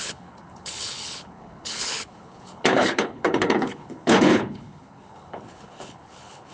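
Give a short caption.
Aerosol brake cleaner sprayed in several short hissing bursts.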